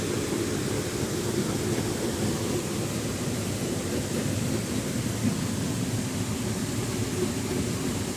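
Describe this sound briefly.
Loud, steady rush of a waterfall's falling water, deep and even, with no breaks.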